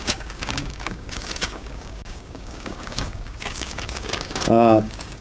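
Paper pages of a Bible being leafed through: a run of short rustles and crinkles as the pages turn. A voice comes in near the end.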